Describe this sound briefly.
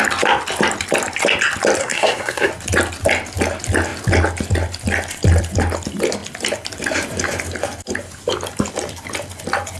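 Pit bull lapping chicken bone broth from a glass bowl close to the microphone.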